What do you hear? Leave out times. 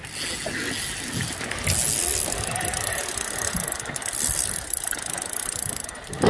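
Fishing reel being worked while a hooked fish is played beside a small boat: mechanical clicking and whirring, with a few sharp knocks.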